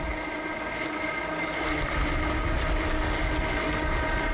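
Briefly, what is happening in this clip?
Yardcare M800 Plus robotic lawn mower running across grass, its electric motors giving a steady whine of several pitches over a low rumble.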